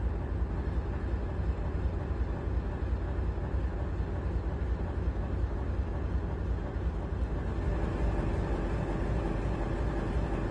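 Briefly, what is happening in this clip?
CSX CM44AC diesel-electric locomotive standing and idling, with a steady low engine drone.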